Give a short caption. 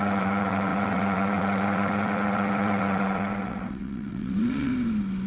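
Moki 250cc five-cylinder radial petrol engine of a large RC Hawker Sea Fury model, turning a five-blade propeller through a 3:1 planetary reduction gear, running on the ground at low throttle. A few short throttle blips briefly raise the pitch.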